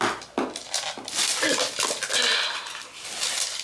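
Handling a clear plastic handbag: its metal chain strap clinking and the clasps clicking as it is unhooked, with irregular knocks and rustles, the sharpest click at the very start.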